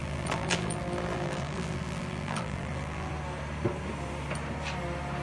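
Yanmar ViO50 mini excavator's diesel engine running steadily, with a hydraulic whine that shifts in pitch as the boom and bucket move. Several sharp knocks come from the working arm and bucket.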